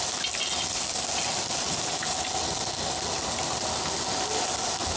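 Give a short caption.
Food sizzling as it fries: a steady hiss with scattered small pops and crackles.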